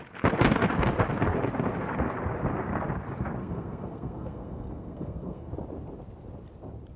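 Thunderclap: a sudden crack a little under half a second in, then a rolling rumble that slowly fades over several seconds.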